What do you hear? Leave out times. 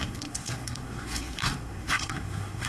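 Hard plastic clicks and snaps of a Transformers Bumblebee action figure's joints and panels being moved by hand: a scatter of small irregular clicks.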